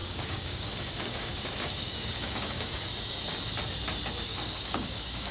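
Steady high-pitched insect chorus over a low, even rumble, with a few faint ticks.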